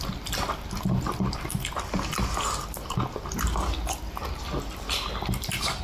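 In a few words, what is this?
chewing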